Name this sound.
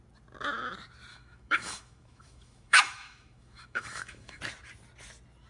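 dog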